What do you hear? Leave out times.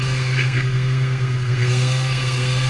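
Snowmobile engine running under way, its pitch stepping up and down with the throttle.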